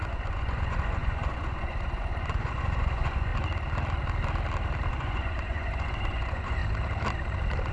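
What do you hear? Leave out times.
Motorcycle engine running steadily while riding a rough dirt road, heard from the bike itself, with a strong low rumble underneath.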